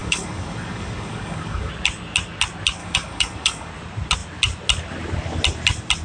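Connecting rod on a bare motorcycle crankshaft clacking as it is rocked back and forth by hand: sharp metallic clicks in runs of about four a second. The clicks come from play in the loose connecting rod, which the mechanic blames for the engine's rough running.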